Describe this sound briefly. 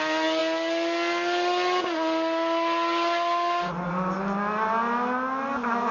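Racing car engines at full throttle, one car after another, each climbing in pitch and dropping sharply at every upshift as it accelerates through the gears.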